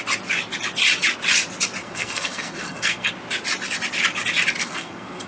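Nozzle of a plastic glue squeeze bottle rubbing and scratching across paper as a line of liquid glue is laid onto an envelope flap: faint, irregular scratches.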